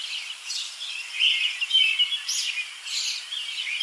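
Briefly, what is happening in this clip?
Birds chirping and calling outdoors, a dense run of short high chirps one after another.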